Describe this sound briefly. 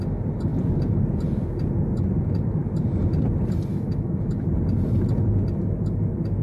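A car being driven, heard from inside the cabin: a steady low rumble of engine and road noise.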